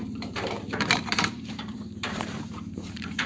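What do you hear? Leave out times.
Irregular clicks, knocks and rustling as an orange extension cord is pulled out from among tools and equipment on a garage floor, over a steady low hum.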